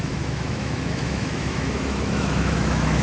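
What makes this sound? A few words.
vehicle engine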